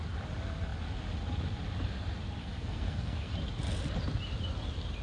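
Outdoor ambience: a steady low rumble of wind on the microphone, with a few faint bird chirps in the second half.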